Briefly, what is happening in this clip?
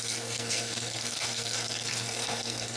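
Food sizzling with fine, steady crackling in a frying pan of scrambled eggs.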